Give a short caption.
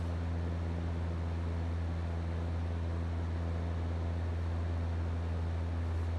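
A steady low hum with a few fixed overtones, with two stretches of louder rough noise over it.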